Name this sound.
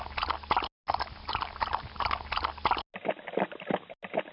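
dog drinking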